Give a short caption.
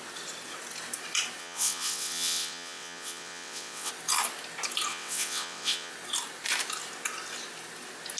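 Close-miked eating of Popeyes fried chicken: irregular crisp crunches as the breaded crust is bitten and torn, between softer chewing and mouth sounds.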